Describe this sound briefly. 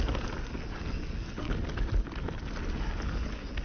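Canyon Spectral 29 mountain bike riding down a dirt trail: steady wind rumble on the chest-mounted camera's microphone with tyre noise over dirt and leaves, and frequent clicks and knocks from the bike rattling over bumps.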